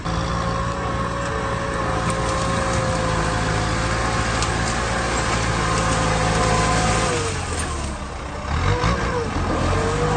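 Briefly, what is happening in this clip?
Kubota tractor's four-cylinder diesel engine working under load while pushing down brush with a front dozer blade. The engine note sags and picks up again several times as the load comes and goes.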